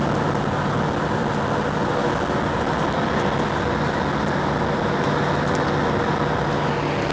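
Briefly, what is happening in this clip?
Steady road and engine noise inside a vehicle's cabin while cruising at highway speed, with a constant low hum under it.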